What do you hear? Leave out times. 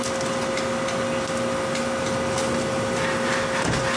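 A steady hum throughout.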